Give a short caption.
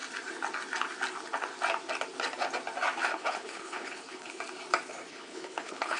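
Plastic spatula stirring and scraping foamy slime (glue, foaming soap and activator) around an enamel bowl, with irregular scrapes and clicks of the spatula against the bowl as the mix thickens into slime.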